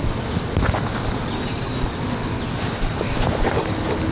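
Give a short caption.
Steady high-pitched insect drone, with a few faint clicks and rustles of a cord being knotted around a tree trunk.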